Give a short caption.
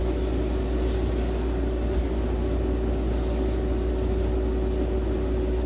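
Steady hum of running machinery: a constant low rumble with a single held tone over it, unchanging throughout, with a few faint light ticks now and then.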